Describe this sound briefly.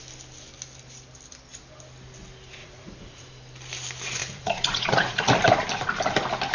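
Small handling sounds at an art work table: faint ticks and taps.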